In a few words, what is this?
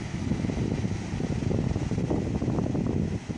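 wind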